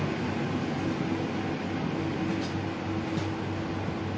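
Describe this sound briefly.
Steady mechanical hum of a passenger railway coach's onboard air-conditioning and ventilation equipment, heard inside the coach, with a low drone and a faint higher steady tone. A few faint clicks sound over it.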